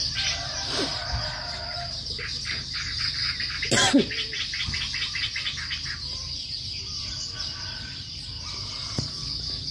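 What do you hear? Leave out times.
Steady high-pitched drone of insects, with small birds chirping in short repeated runs of little rising notes.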